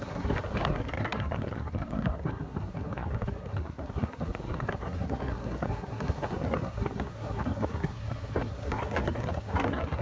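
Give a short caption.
Heavy wind buffeting the microphone while riding an open motor trike, with the trike's engine and road noise running underneath.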